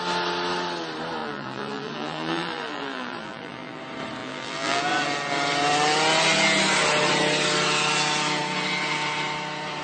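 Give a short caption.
A motor vehicle's engine running and revving, its pitch dropping and climbing again several times.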